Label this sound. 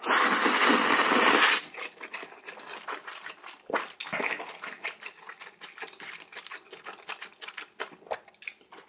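slurping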